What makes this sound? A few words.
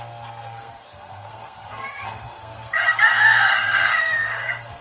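rooster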